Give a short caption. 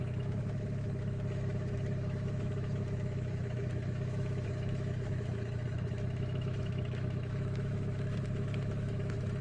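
Hidea 15 hp outboard motor idling steadily, an even low hum that does not change in pitch.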